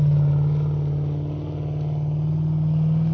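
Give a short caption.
Comp-safari off-road racing vehicle's engine revving hard along a muddy track, the revs climbing and dropping again and again through gear changes and throttle lifts, growing louder as it approaches.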